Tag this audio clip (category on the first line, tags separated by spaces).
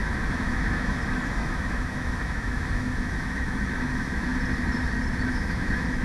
Soundscapes > Nature
soundscape raspberry-pi data-to-sound phenological-recording sound-installation natural-soundscape field-recording alice-holt-forest artistic-intervention nature modified-soundscape Dendrophone weather-data